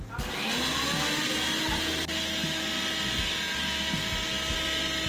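Electric mixer grinder grinding ginger into a paste. The motor starts about half a second in, quickly spins up to full speed, then runs steadily with a loud whirr.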